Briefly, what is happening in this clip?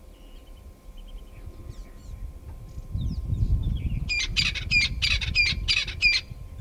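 Animal calls in the open.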